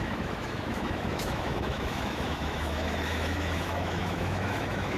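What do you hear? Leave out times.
Steady ambient din of an elevated train station concourse, with a low, even rumble of road traffic.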